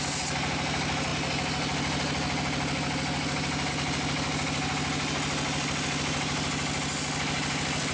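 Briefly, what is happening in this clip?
Band sawmill running as its vertical blade saws lengthwise through a teak log: a steady machine hum with a continuous hiss of the cut over it.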